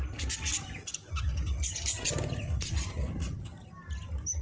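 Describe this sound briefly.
Budgerigars chirping and warbling in rapid, varied bursts, with quieter stretches between.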